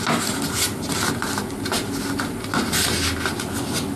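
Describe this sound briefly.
A sheet of office paper being folded by hand on a wooden tabletop: soft rustling and rubbing as it is handled and the folds are pressed flat, with a few sharp ticks.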